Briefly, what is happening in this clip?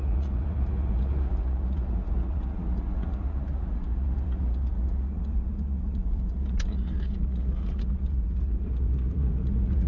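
Toyota Land Cruiser Prado LJ78 on the move, heard from inside the cabin: the four-cylinder turbo diesel drones steadily under road noise.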